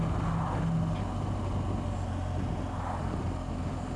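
On-bike camera sound from a 2014 BMW R1200GS riding at road speed: the boxer-twin engine running steadily under a constant rush of wind noise.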